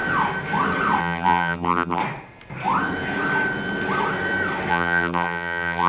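Stepper motors of an Avid Pro 4848 CNC router whining as the gantry is jogged by hand control. The pitch rises as the axes speed up, holds at a steady high whine at top speed and falls as they stop. There are several short back-and-forth moves, a brief pause about two seconds in, then a longer move held at top speed.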